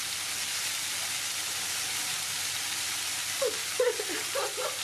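Marinated meat pieces sizzling in hot oil in a frying pan, a steady hiss.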